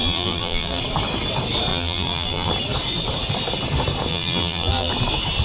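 Several horses' hooves clip-clopping on asphalt at a walk, an irregular stream of hoofbeats from a line of ridden horses passing close by, over a steady high-pitched hiss.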